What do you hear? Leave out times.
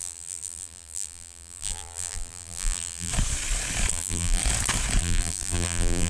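Mountain bike on snow: scattered clicks and crunches.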